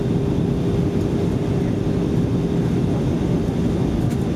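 Steady cabin noise inside an Airbus A320 in flight, on descent: the drone of the engines and rushing air, with a steady hum over a low rumble.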